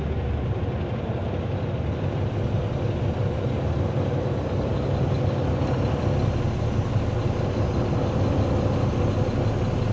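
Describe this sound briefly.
2009 NABI 416.15 transit bus's Caterpillar C13 ACERT diesel engine running, heard from inside the bus.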